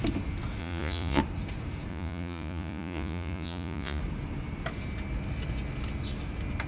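Sparse light clicks and knocks of hand work on the thermostat of a BMW N55 engine as it is being removed. The sharpest knock comes about one and a half seconds in, over steady background noise.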